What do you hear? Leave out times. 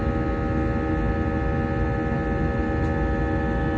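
Jet airliner in flight, heard from inside the cabin: a steady deep rumble of engine and air noise with a steady multi-tone hum from the wing-mounted turbofan engine.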